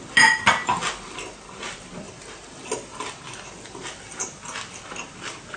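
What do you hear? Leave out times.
Close-up eating sounds: wet chewing, lip smacks and mouth clicks from a soft rice-paper spring roll filled with steamed fish and fresh herbs. A few louder clinks and rustles stand out.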